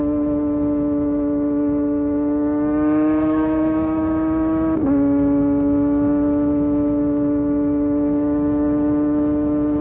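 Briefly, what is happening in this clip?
Kawasaki Ninja sport-bike engine running hard at highway speed.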